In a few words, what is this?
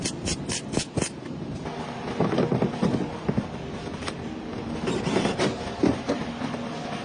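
hammer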